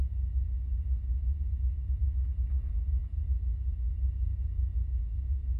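Car engine idling: a steady low rumble with an even pulse.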